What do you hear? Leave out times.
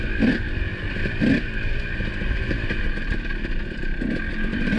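Husqvarna 300 two-stroke dirt bike engine running at low revs. The revs rise and fall as the throttle is worked.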